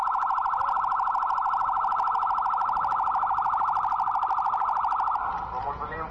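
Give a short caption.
Siren on a course car with a roof light bar, a loud, close, steady fast-pulsing tone.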